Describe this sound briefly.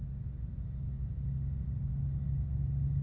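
Diesel semi truck pulling a lowboy trailer drives past, its engine and tyre noise swelling and fading.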